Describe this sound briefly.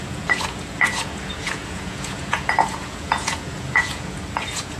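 Wooden pestle knocking in a clay mortar while pounding som tam ingredients.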